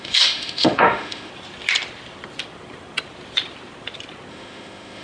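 Tape being pulled from its roll and torn off, then pressed into place: a few sharp crackles in the first two seconds, then scattered light ticks.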